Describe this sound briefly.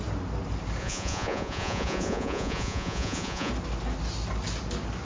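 Classroom room noise: scattered sharp clicks and light knocks over a steady low hum.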